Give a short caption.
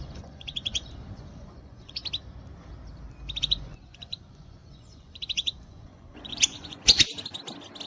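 European goldfinch twittering.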